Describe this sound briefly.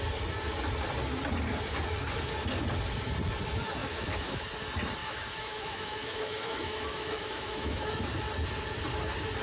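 Boardwalk tram train running: a steady hum over a low rumble.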